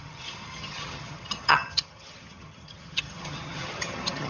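Spoons and dishes clinking on ceramic plates at a meal table, a few scattered clinks with one sharp, louder clink about one and a half seconds in, over a steady low rumble.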